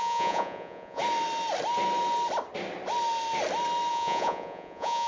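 Pneumatic tapping arm's air motor running in repeated tapping cycles, about four in a row with short pauses between. Each run is a steady high whine that drops in pitch briefly partway through, as the tap changes direction or takes load.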